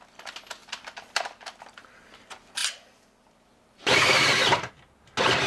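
Light clicks of handling, then a DeWalt cordless drill running a hole saw into a plywood floor in two short bursts, about four seconds in and again just before the end. The drill's battery is giving out.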